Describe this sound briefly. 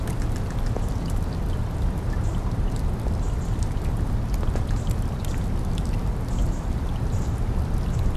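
Steady heavy rain: an even rush of noise with scattered sharp drops ticking through it.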